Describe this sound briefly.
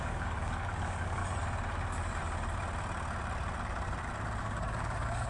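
Diesel engines of a farm tractor and a backhoe loader running steadily as the tractor pulls a trailer out of a dirt pit: a low, even drone.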